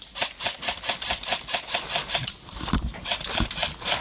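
Airsoft gun fire: quick, evenly spaced shots at about six or seven a second in runs of one to two seconds, breaking off briefly halfway through. A couple of dull thumps come about three seconds in.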